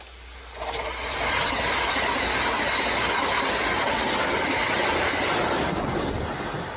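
Kintetsu electric train passing through close by: its noise builds, jumps up about half a second in as the cars arrive, stays loud and steady with wheels clattering over the rails for about five seconds, then begins to fade near the end.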